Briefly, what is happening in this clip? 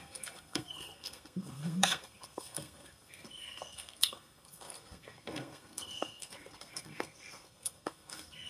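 Two people eating: chewing and crunching raw lettuce and cucumber with rice, with lip smacks, small clicks and a spoon clinking.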